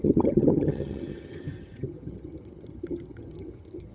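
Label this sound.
scuba bubbles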